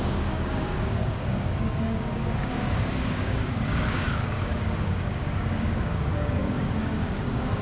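City street traffic: engines of cars and other vehicles running close by in a steady din, with a brief louder hiss about three and a half seconds in.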